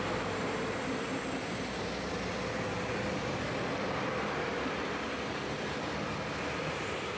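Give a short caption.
Two coupled DB Regio diesel multiple units (Alstom Coradia LINT 41) pull away from the station and pass at close range.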